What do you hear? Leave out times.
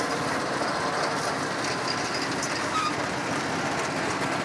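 A small engine running steadily amid busy outdoor market noise.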